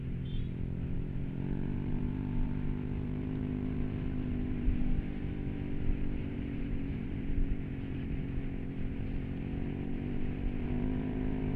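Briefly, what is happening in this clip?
Yamaha 155 cc single-cylinder scooter engine running while riding, its pitch rising with the throttle a couple of times, over road and wind noise.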